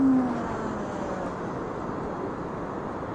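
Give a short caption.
Steady rushing of surf and wind on the shore.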